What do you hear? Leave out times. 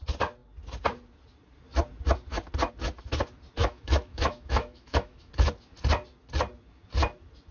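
Knife chopping on a cutting board.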